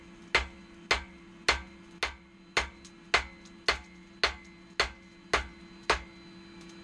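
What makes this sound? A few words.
hammer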